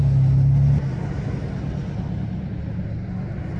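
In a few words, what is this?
car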